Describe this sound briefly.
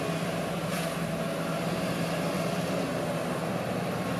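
Kobelco SK140 excavator's diesel engine running steadily under hydraulic load as the arm works.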